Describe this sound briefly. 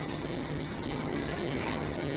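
Masaka fabric inspection machine running, its rollers drawing cloth steadily over the lit panel.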